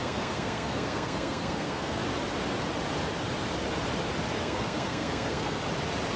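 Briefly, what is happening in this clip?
Waterfall cascading over rock into a pool: a steady, even rush of falling water.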